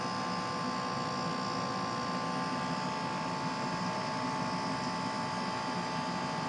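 A.O. Smith hybrid heat pump water heater running with its heat pump on: the fan and compressor give a steady hum with a steady high tone over it.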